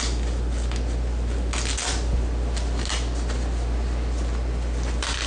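Cloth diaper cover and insert being handled: a few short fabric rustles spread across the moment, the loudest about two seconds in and near the end, with a steady low hum underneath.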